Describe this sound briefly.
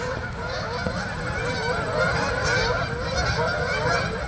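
A large flock of Canada geese on the water honking continuously, many calls overlapping into a noisy din.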